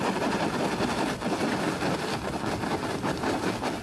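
Filbert brush scrubbing paint onto canvas in repeated short strokes, a dry scratchy rasp.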